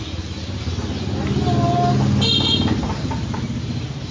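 Motor vehicle going past: its engine rumble swells to a peak about two seconds in, then fades. There is a brief toot midway and a short high-pitched sound just after.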